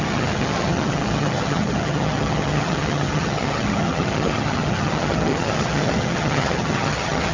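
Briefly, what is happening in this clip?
Wind buffeting the microphone: a loud, steady rushing noise.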